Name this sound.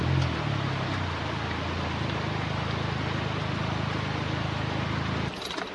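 car engine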